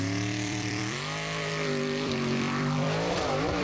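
Formula Offroad buggy's engine running hard at high revs. It holds a steady pitch, jumps up about a second in, then revs waver up and down near the end as the buggy claws up a steep dirt bank.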